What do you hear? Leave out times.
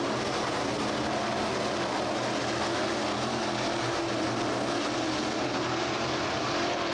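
Dirt late model race cars' 602 crate small-block V8 engines running at speed around the track. Their pitch rises and falls as the cars lift and accelerate through the turns.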